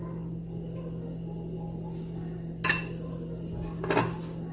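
A metal spoon clinking against ceramic dishes: a sharp clink about two and a half seconds in and a softer one about a second later, over a steady low hum.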